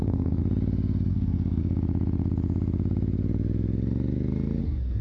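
Honda RC51's 1000cc V-twin engine accelerating hard, its revs climbing steadily for about five seconds. Near the end the pitch falls sharply with a gear change, then the engine pulls on in the higher gear.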